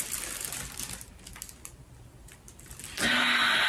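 A woman smelling an opened jar of body polish: faint sniffing and small plastic handling clicks, then, about three seconds in, a loud breathy sigh of pleasure lasting under a second.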